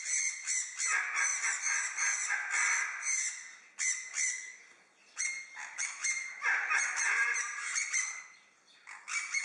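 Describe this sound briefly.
Sun conures screeching.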